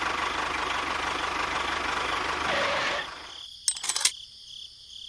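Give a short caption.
Miniature tractor's engine running steadily.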